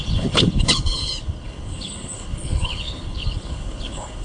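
Rubber chicken squeaky toy squeezed once about half a second in: a sharp onset and then a short squawk of about half a second. Small bird chirps go on in the background.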